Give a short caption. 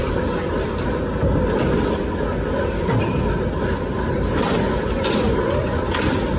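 Skateboard wheels rolling on a concrete floor, with several sharp clacks of boards popping and landing.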